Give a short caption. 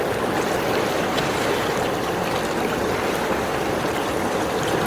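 Steady, unbroken rush of moving water, like small waves washing on a shore.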